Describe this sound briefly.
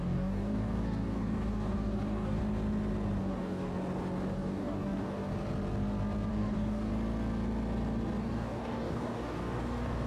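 Side-by-side dune buggy's engine running under load, heard from on board.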